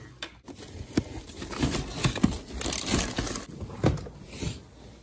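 Irregular crunching and crackling, with a dozen or so sharp knocks, loudest in the middle and fading near the end.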